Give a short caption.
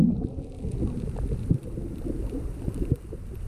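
Underwater sound picked up by a camera in a waterproof housing.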